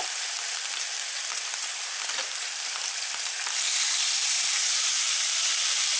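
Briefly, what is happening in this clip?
Raw pork pieces sizzling as they fry in a hot frying pan while being turned.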